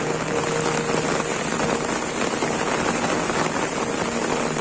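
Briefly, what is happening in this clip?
Heavy rain falling steadily onto a flooded street and its sheets of standing water, an even, unbroken hiss of drops hitting water.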